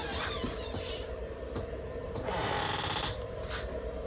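Closet door's lever latch clicking, with a short squeak, then a rasping creak a little after halfway through as the door swings open.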